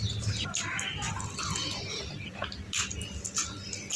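Close-miked chewing of a mouthful of puri, the deep-fried puffed wheat bread, with irregular crisp crunches and wet mouth sounds. Sharp crunches come at about one second, three seconds and four seconds in.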